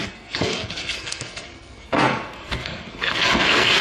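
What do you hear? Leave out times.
Cardboard packing being pulled and pried out of a stapled shipping box with a screwdriver: irregular scraping, rustling and tearing of cardboard.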